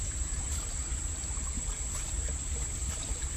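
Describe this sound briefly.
Shallow rocky creek trickling over stones, under a steady low rumble of wind on the microphone.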